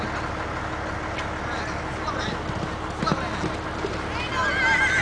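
A horse galloping through a barrel-racing run on arena dirt: hoofbeats under background voices. Near the end comes a loud, high, wavering call.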